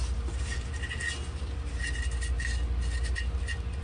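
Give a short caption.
Gloved fingertips rubbing and pressing glitter onto a tack-it-coated tumbler: faint scratchy rubbing with scattered small clicks and a high squeak that comes and goes, over a steady low hum.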